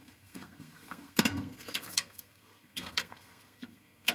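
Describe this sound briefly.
Irregular clicks, knocks and rattles of cables, plugs and computer hardware being handled and unplugged.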